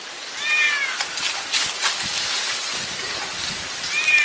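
A cat meowing twice, once about half a second in and again near the end, each a short arched call. In between come a few light clicks and knocks as stones are set into the ground.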